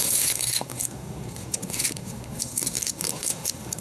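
Small styrofoam ball being pinched and rolled between fingertips. The foam rubs with a faint scratchy rustle through the first second, then gives a few scattered faint clicks.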